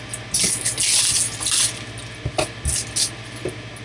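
Trading cards and their plastic holders rustling and scraping as they are handled on a desk, busiest in the first two seconds, followed by a few light taps.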